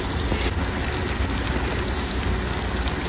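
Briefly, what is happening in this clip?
Mushroom gravy simmering faintly in a skillet with light crackling, over a low steady hum.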